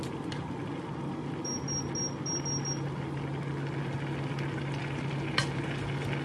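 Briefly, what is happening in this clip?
Crabs and vegetables sizzling steadily in a frying pan as coconut milk is poured over them, over a steady low hum.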